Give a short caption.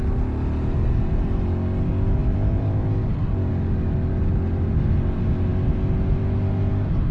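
Motorcycle engine pulling away from a stop.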